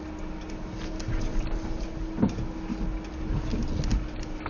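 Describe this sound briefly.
An off-road vehicle's engine running steadily while it crawls over a rough trail towing another vehicle.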